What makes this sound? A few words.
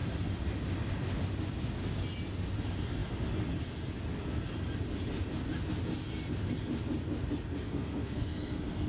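freight train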